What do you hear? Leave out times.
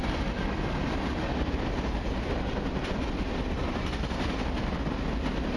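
Freight cars of a long mixed freight train rolling past at close range: a steady rumble with the rapid clatter of steel wheels on the rails, unbroken throughout.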